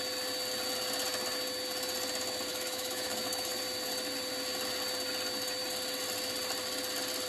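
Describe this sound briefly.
Wood lathe running with a steady whine while a bowl blank is turned.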